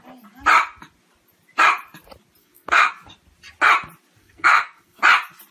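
A dog barking repeatedly: six sharp single barks, about a second apart, coming a little faster near the end.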